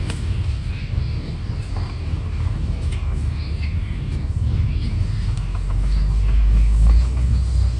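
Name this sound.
duck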